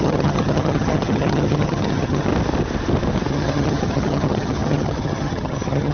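Steady road and wind noise of a moving bus, heard from inside the coach, with wind rushing over the microphone.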